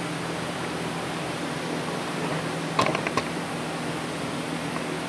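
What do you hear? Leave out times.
A steady low machine hum.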